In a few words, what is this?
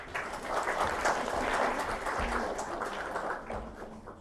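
applause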